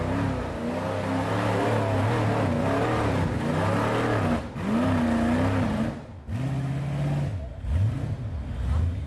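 Rock crawler buggy's engine revving hard under load as it climbs a steep dirt hill, its pitch rising and falling over and over. It dips briefly twice near the middle, then gives a series of quick rising revs near the end.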